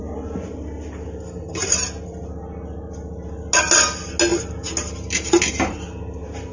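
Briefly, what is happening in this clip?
Stainless steel plates and utensils clanking and clattering as they are handled and set down, in scattered separate knocks.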